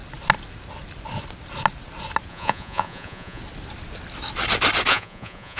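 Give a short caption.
Peeled potato grated on a stainless-steel box grater: three runs of fast rasping strokes.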